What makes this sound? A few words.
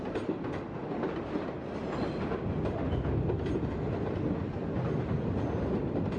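subway train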